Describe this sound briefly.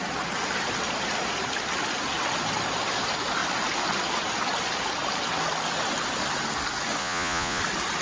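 River water rushing steadily.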